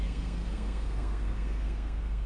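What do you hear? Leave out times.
A pickup's car-audio rig of sixteen subwoofers playing a deep, steady bass with no vocals over it.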